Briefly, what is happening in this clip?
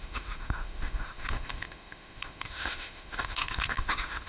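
A steady, wavering hum with a higher whine picked up by a Water Wolf HD underwater fishing camera while submerged.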